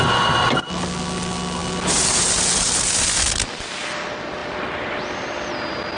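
Sounds of a videocassette recorder starting playback: a short mechanical whir and clunk, a steady hum, then a loud burst of static about two seconds in that drops to a lower, steady tape hiss.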